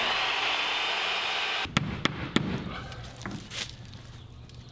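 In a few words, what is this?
circular saw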